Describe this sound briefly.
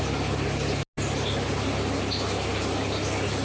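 Aquarium filter and water pump running: a steady low hum under a continuous hiss of moving water.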